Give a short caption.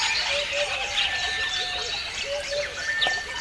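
Many birds chirping and calling together.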